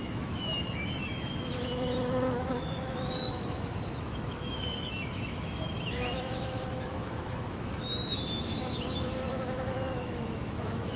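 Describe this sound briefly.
Outdoor ambience.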